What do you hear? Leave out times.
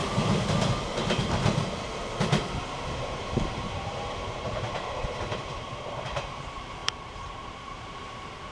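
Nishitetsu 6050-series seven-car electric train pulling out: a motor whine rises in pitch as it gathers speed, over the rumble of the wheels.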